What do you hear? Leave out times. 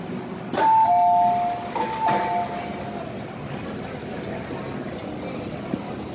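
MTR M-Train door opening at a station stop.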